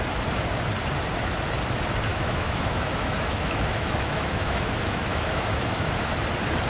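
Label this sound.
hiss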